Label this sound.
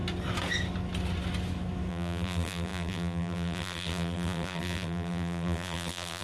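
aluminium foil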